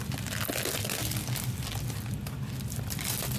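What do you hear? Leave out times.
Plastic wrapping and cardboard of Upper Deck Marvel Platinum trading-card boxes crinkling and tearing as the boxes are opened and handled, with scattered sharp clicks and knocks, over a steady low hum.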